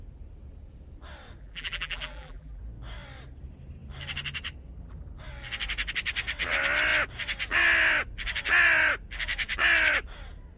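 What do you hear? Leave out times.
Raven calling.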